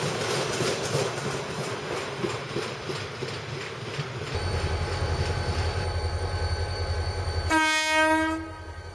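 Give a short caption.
A car-carrier freight train rolling past, its wagons' wheels clattering and rumbling steadily over the rails.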